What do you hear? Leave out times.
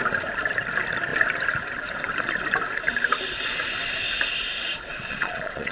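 Underwater sound on a scuba dive: a steady fine crackling of the reef water, with a scuba regulator's breathing.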